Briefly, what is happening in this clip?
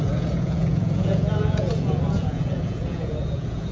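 Eatery background noise: a steady low rumble with voices talking in the background, and a few sharp clinks, a spoon against a steel plate.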